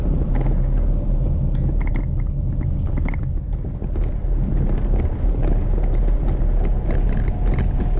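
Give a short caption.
Jeep Renegade driving on a dirt road: a steady rumble of engine and tyres, with frequent short knocks and rattles from bumps in the road.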